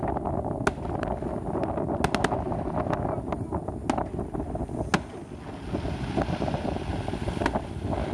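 Aerial fireworks shells bursting, a dozen or so sharp bangs spread unevenly, with a steady rumble of wind on the microphone underneath.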